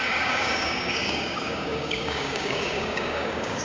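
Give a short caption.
Badminton rally on a hardwood gym court: a few sharp racket strikes on the shuttlecock and short squeaks of players' shoes on the floor, with the echo of a large hall.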